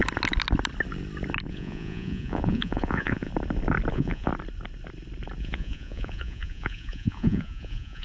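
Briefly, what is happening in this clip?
Muffled underwater sound picked up by an action camera in its waterproof housing.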